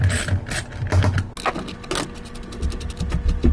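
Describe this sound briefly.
Socket ratchet clicking in quick runs as the screws of a sump pump cover are run in snug, with scattered taps and knocks of the tool and hands on the cover.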